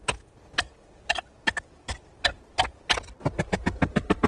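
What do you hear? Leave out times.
A long run of separate sharp knocks and taps from hand work with wood and a hatchet.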